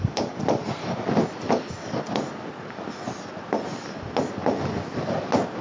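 Pen on a smart-board screen drawing straight lines: a string of short, scratchy strokes and taps.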